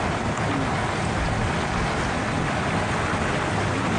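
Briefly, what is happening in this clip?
Steady, even outdoor background hiss with no distinct event.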